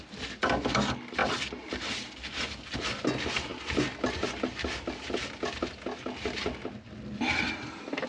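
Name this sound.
drain tool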